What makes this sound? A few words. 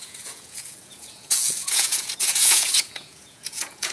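paper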